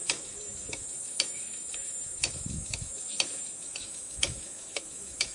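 Pincers used as a hammer striking a knife held point-down on an ostrich eggshell, to chip a small hole in the shell. The strikes come as sharp taps about once a second, with fainter taps between.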